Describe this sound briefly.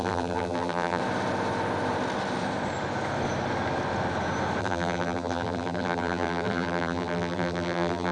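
2002 Neoplan AN-460 articulated bus running, its Detroit Diesel Series 60 diesel and Allison B500R transmission making a steady drone.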